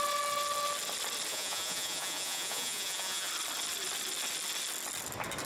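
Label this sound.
game horn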